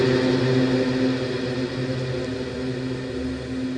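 A faint, steady low note with its overtones, held and slowly fading away.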